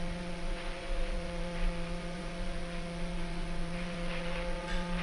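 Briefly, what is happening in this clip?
A steady droning hum of several held tones at once.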